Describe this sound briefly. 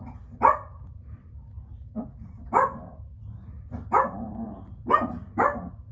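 Biro Biewer puppies yapping as they wrestle in play: about eight short, sharp barks spread unevenly, with a few softer yips between them.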